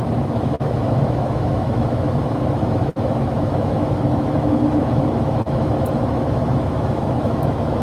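Steady road and tyre noise with engine hum inside a car cruising at motorway speed. The sound drops out for an instant three times.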